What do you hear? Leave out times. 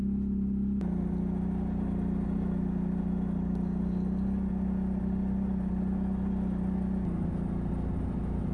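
CF Moto 1000 ATV's V-twin engine running at a fairly steady speed under way.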